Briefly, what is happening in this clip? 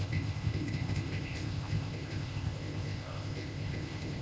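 Steady low hum of a running machine such as a kitchen fan or appliance.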